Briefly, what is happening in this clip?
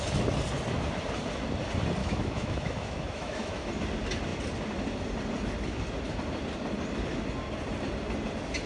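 Container wagons of a freight train rolling past on the rails.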